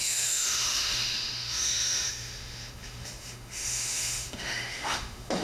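A child's mouth-made "psssh" hiss imitating whipped cream spraying from a can, held for about two seconds and then trailing off into a thinner, fainter hiss for about two more.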